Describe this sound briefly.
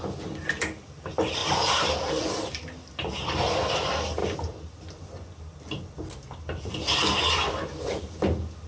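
Wooden spoon stirring a thick meat-and-yogurt curry in a steel pot.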